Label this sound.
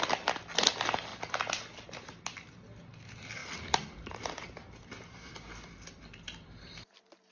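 snack bag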